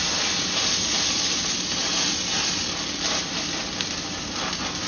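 Pancake batter sizzling in oil in a cast-iron skillet, right after a pancake is flipped so its wet side lands on the hot pan. The sizzle starts loud and slowly dies down, with a few faint ticks a few seconds in.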